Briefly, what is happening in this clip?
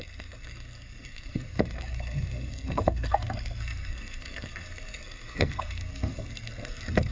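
Muffled underwater sound picked up through a GoPro Hero1's waterproof housing: a steady low rumble with scattered short knocks.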